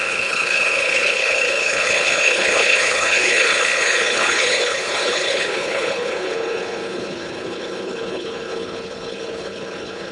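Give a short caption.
Half-inch spindle gouge cutting the face of an oak blank spinning on a wood lathe: a steady scraping hiss with a steady high tone.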